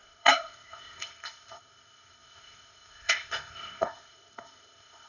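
A wooden spatula scraping and knocking against a nonstick kadai as thick, wet curry is pushed out onto a plate. The sounds are a few short clicks and scrapes: the sharpest is about half a second in, and a cluster comes about three to four seconds in.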